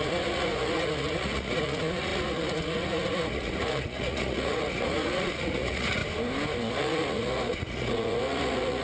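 Off-road race buggy's engine running hard at speed, its pitch rising and falling again and again as the throttle is worked, under a constant rush of wind and driving noise.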